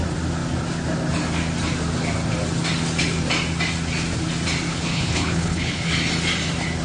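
Steady low machine hum, with short bursts of hiss coming and going from about one and a half seconds in.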